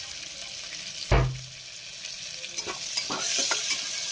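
Onion, tomato and curry leaves frying in oil in an aluminium pressure cooker, sizzling steadily while a steel spoon stirs and scrapes, with a few small clicks. One heavy thump about a second in is the loudest sound, and the sizzle swells near the end.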